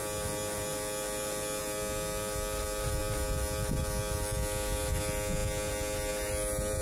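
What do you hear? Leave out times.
Electric hair clippers running with a steady buzz as they are worked over the back of a short haircut, blending out the line of a fade.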